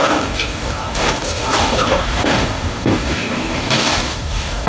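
Scattered light knocks and clatters of things being handled in a workshop, a handful over a few seconds, with a louder knock near the end.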